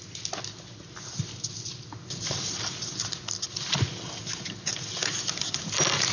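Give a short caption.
Thin Bible pages rustling and crinkling as they are leafed through and turned, with small irregular paper clicks and swishes.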